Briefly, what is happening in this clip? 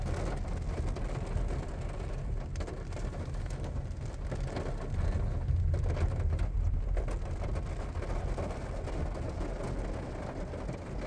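Heavy rain falling on a moving sedan, with a steady low rumble from the car and its tyres on the wet road.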